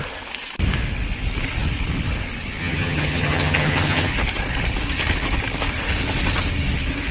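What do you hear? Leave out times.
Mountain bike ridden along rough dirt and rock singletrack, its tyres rolling and its chain and frame rattling over bumps.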